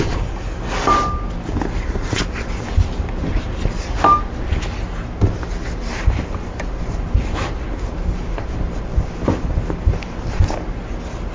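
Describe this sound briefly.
Dough being kneaded by hand inside a silicone kneading bag on a wooden cutting board: irregular dull thumps and rubbing as the bag is pressed, folded and set down.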